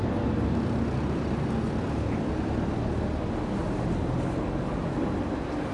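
Steady low rumble of motor traffic in the street, an engine running close by.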